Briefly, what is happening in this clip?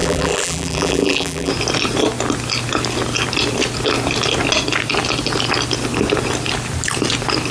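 Close-miked chewing of chili cheese fries, a soft mouthful of fries, chili and melted cheddar, heard as dense, irregular sharp clicks and crunches from the mouth.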